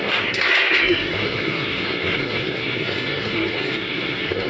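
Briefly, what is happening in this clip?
Drilling rig machinery running with a steady drone and a constant hum.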